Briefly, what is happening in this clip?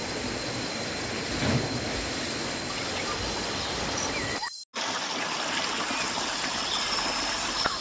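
Steady rush of a waterfall with birds chirping over it and a high, steady insect whine.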